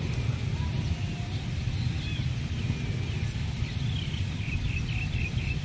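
Outdoor field ambience: a steady low rumble with scattered faint bird chirps and a quick run of chirps near the end, over a thin, steady high whine.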